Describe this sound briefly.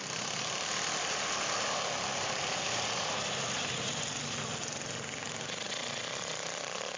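Small engines of racing garden tractors running hard and droning steadily, growing louder and fainter as the tractors circle the dirt oval.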